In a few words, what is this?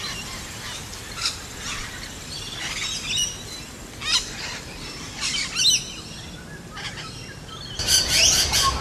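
birds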